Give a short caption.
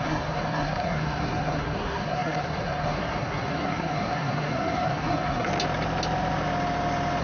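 A TYM 2515H compact diesel tractor running steadily under load while working its backhoe, with a steady whine over the engine.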